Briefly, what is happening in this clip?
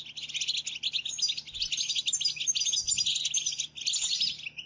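European goldfinches twittering in a continuous stream of quick chirps: the goldfinch 'batbata' call used as a lure for trapping goldfinches.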